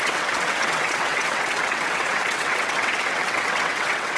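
Applause: many hands clapping steadily, without a break.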